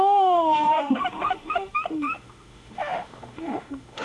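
A dog howling along in one long, wavering note, then breaking into short whimpering yips and whines.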